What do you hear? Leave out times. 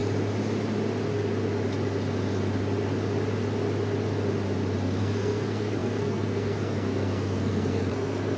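The diesel engine of a UNIMAT track tamping machine running steadily, a deep even hum with no change in pitch.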